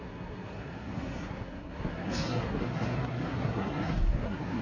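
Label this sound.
rumble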